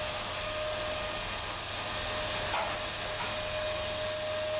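Vacuum cleaner running steadily, its motor whine holding one even pitch over a constant rush of air.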